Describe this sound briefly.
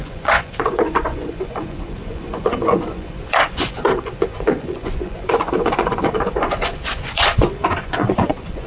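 Screwdriver backing out the screws of a metal inverter casing, with scattered clicks, scrapes and rattles of the tool and the cover being handled.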